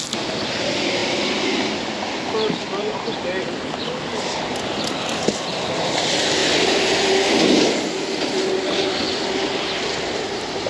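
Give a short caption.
Steady rushing noise with a low rumble while a magnet-fishing magnet on a wet rope is thrown into the river and hauled back, water spraying off the line.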